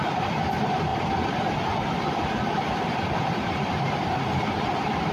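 LA Metro K Line light-rail train running at speed through a tunnel, heard from inside the car: a steady rumble of wheels on rail with a steady hum in the middle range.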